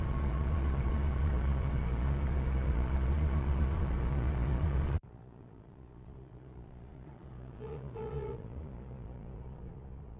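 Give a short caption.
1945 Dodge Power Wagon tow truck's flathead six running as it drives, heard from inside the cab.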